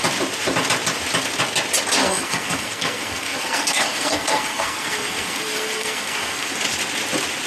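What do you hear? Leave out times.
Boiled eggs being cracked and peeled over a small metal plate.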